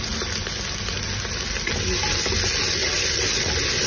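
Green peas, diced carrots and sliced onions sizzling in hot oil in an aluminium pot, getting louder about two seconds in after a sharp clack. Near the end a spoon stirs the vegetables around the pot.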